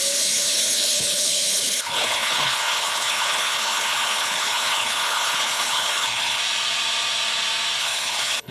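Handheld electric heat gun running: its motor whine rises in pitch as it starts, then it blows steadily. The sound of the airflow shifts about one and a half seconds in and then holds steady.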